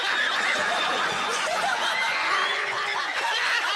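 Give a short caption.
A crowd laughing loudly together, many voices at once, with clapping.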